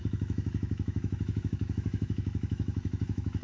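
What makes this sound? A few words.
motorcycle engine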